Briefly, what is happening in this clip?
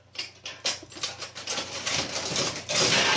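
Kitchen handling noises.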